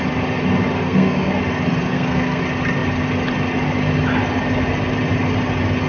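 A steady low hum with a faint hiss, unchanging throughout, with no distinct events.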